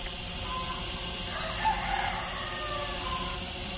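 SG900-S GPS quadcopter hovering, its motors and propellers giving a steady whine.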